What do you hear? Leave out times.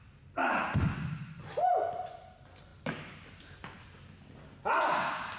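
A man exercising, with loud forceful breaths that fade out in the echo of a large weight room.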